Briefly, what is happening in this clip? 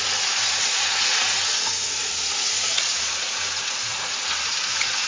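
Beef roast searing in hot lard in a cast-iron Dutch oven, a steady sizzle of hot fat.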